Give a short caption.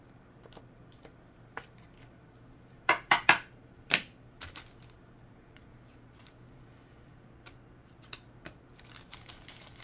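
Baseball trading cards being handled on a table: sparse light clicks and taps.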